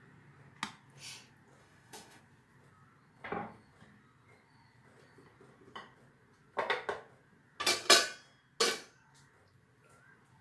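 Clinks and knocks of kitchen dishes and utensils: a few light taps spread out, then a cluster of louder clatters about six and a half to eight and a half seconds in, over a steady low hum.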